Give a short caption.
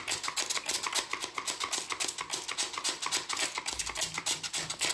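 Hand trigger spray bottle pumped again and again in a fast, even run of short hissy squirts onto a brass vase held in a cloth.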